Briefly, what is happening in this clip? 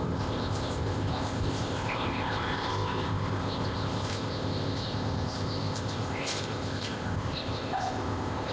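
Steady outdoor background noise with faint bird calls and a few short, sharp clicks.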